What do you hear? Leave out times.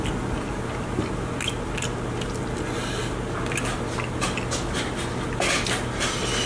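Close-miked eating sounds: a man chewing king crab meat, with wet mouth clicks and scattered crackles from handling the crab shell.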